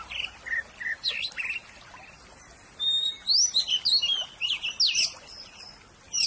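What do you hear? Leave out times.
Orange-headed thrush (anis merah) singing.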